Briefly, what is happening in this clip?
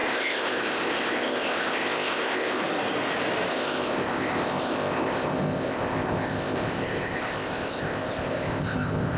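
Double-stack intermodal container cars rolling past over a steel railway trestle: a steady, loud rumble and clatter of wheels on rails, with a thin high wheel squeal at times.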